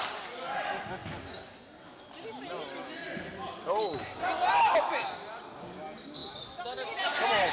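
Basketball bouncing on a hardwood gym floor, with spectators' shouts ringing through a large hall; the shouting is loudest about three and a half to four and a half seconds in and again near the end.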